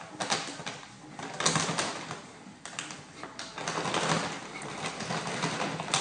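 Clear plastic bag of hay crinkling and rustling as a rabbit climbs and scrabbles on it, in irregular bursts with sharp crackles. It is loudest about one and a half seconds in and again from about three and a half to five and a half seconds in, with one sharp crack near the end.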